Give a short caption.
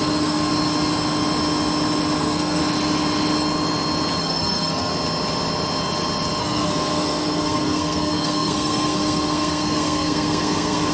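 A steady hum made of a few held tones over faint background noise.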